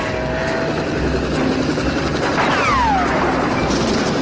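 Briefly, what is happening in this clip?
Helicopter rotor and engine noise, running steadily.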